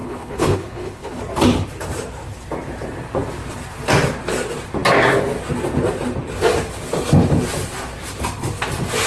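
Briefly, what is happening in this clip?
Cardboard shipping box being handled and opened by hand: a run of separate knocks and scrapes.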